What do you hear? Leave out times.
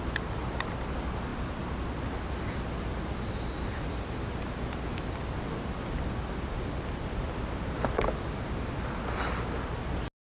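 Small garden birds chirping in short, high, repeated phrases over a steady countryside background hiss with a low rumble.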